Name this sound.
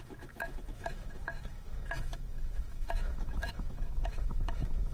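clicks, rooster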